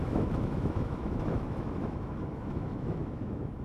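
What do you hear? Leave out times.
Wind rush on a helmet-mounted camera microphone, with motorcycle engine and road noise, while riding at speed.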